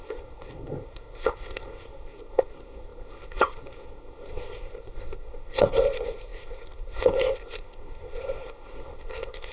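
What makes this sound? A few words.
vegetable prep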